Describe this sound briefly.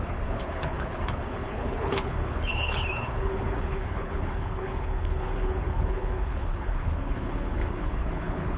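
Steady low rumble of a heavy truck engine idling.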